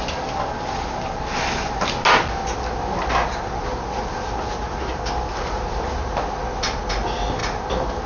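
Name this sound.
click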